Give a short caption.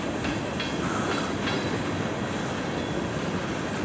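Freight train of tank cars rolling past: a steady rumble of steel wheels on rail, with the repeated clickety-clack of wheel sets over rail joints.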